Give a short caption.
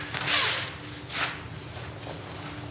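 Karateka's forceful breathing during a kata.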